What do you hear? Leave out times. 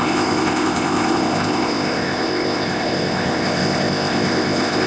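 Enterprise lathe powered through a variable-frequency drive, starting up with a click and a quick rise to a steady run of geared hum and a high whine.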